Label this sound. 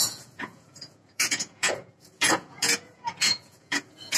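hammer and chisel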